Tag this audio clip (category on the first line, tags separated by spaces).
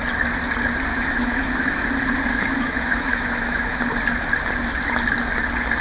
Soundscapes > Nature
natural-soundscape phenological-recording modified-soundscape artistic-intervention raspberry-pi field-recording data-to-sound